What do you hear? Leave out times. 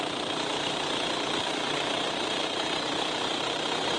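A mini bike's small engine running at a steady speed while the bike is ridden along, holding an even note throughout.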